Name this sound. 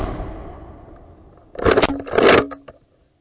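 rifle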